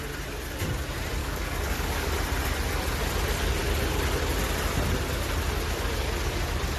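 Steady low rumble of heavy vehicle engines idling, with a faint hiss of street noise over it.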